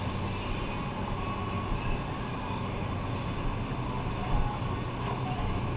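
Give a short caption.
Motorcycle engine running steadily under way, with wind and road noise.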